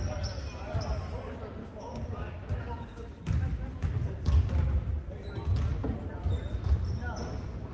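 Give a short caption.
Basketballs bouncing on a hardwood gym floor, a string of sharp knocks, with short high sneaker squeaks and chatter from players and spectators echoing in the hall.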